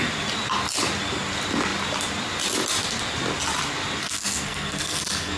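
Scattered short crunches, clicks and rustles of people eating, about eight of them at irregular intervals.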